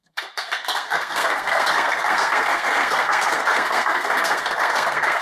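Audience applauding: many hands clapping together, starting about a third of a second in and building over the first second or two.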